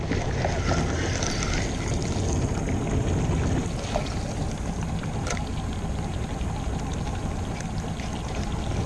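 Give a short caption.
Water lapping and trickling against a small aluminium boat's hull, over a steady low rumble.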